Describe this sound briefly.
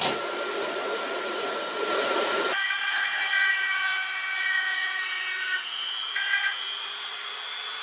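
Hand power tools working metal: a steady motor hum with a constant whistle-like tone and several harsh bursts.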